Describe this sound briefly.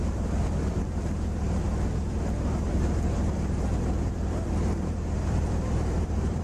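River cruise boat's diesel engine running with a steady low hum, with wind buffeting the microphone.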